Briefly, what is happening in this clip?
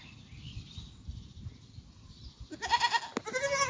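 A young goat bleating.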